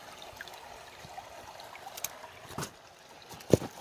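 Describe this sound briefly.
Shallow mountain stream trickling over stones, a steady light rush of water.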